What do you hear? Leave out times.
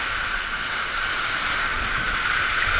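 Whitewater rapids rushing around an inflatable raft, heard from a camera on the raft, with low buffeting thumps throughout.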